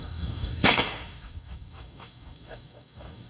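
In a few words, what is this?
nail gun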